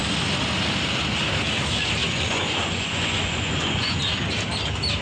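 Diesel engines of coach buses running, a steady low rumble, as one coach pulls slowly forward.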